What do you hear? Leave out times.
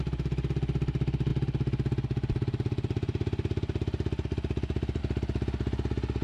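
A 2012 Honda CRF250R's single-cylinder four-stroke engine, freshly rebuilt, running steadily on the stand.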